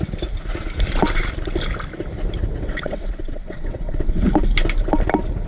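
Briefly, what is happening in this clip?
Small metal fishing tackle (hooks, snaps and swivels on a crappie rig) clicking and clinking as it is handled.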